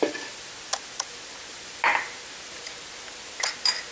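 Metal spoon clicking against a ceramic sugar bowl and a plastic blender jar while sugar is spooned in: about six sharp separate clicks, the loudest about two seconds in with a short ring.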